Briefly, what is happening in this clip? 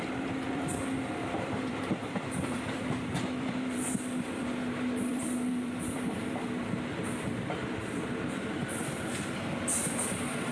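Passenger train running along the track, heard from on board: a steady rumble with wheels clicking over the rail joints.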